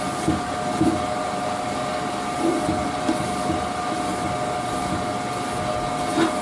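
Steady mechanical hum with a couple of constant tones, over which a felt pad rubs stain onto a wooden radio cabinet in a few faint, soft strokes.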